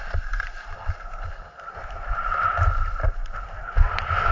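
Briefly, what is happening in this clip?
Skis hissing and scraping over packed snow in a steady downhill run, with scattered short scrapes and clicks from the edges, and wind buffeting the microphone.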